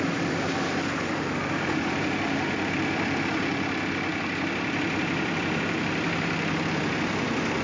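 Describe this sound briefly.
Farmtrac 45 tractor's diesel engine running steadily under load, driving a mustard thresher, with the thresher's noise over the engine hum; the engine note shifts slightly a few times.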